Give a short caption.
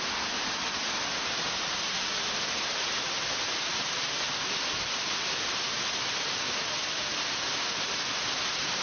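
Waterfall plunging down a narrow rock cleft, heard close: a loud, steady rush of falling water and spray.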